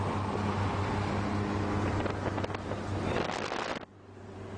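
Wind and road noise of a car travelling at highway speed, with a steady low engine drone and wind buffeting the microphone. A run of clicks near the end, then the sound drops away suddenly about four seconds in and comes back gradually.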